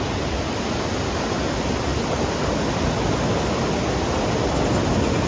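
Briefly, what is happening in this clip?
Ocean surf breaking on a sandy beach, a steady, even rush of waves with no single crash standing out.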